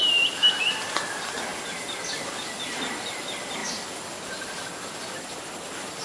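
Small birds calling: a whistled note that slides down and levels off near the start, then short high chips and faint thin calls every second or two over a steady outdoor hiss. A sharp click about half a second in.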